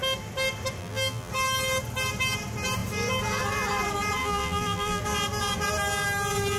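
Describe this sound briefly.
Several golf cart and side-by-side horns honking over and over at different pitches, mostly short toots with a few long holds.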